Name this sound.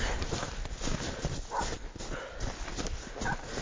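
footsteps in snow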